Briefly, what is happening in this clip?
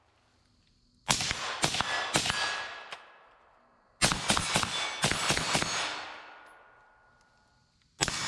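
Suppressed FN SCAR 16S 5.56 short-barrelled rifle, fitted with a Dead Air Sandman S suppressor, fired in quick strings of several shots.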